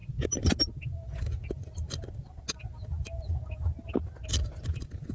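Scattered metallic clicks and knocks from a car's EGR valve assembly and hand tools being handled and fitted, the loudest about ¾ of a second in and about four seconds in. Faint bird calls sound in the background.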